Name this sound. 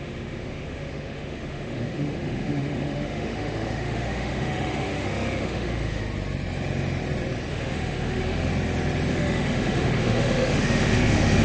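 car engine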